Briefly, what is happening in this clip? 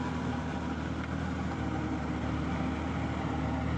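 Sonalika tractor's diesel engine running steadily under load, with its rotary tiller churning through flooded paddy mud.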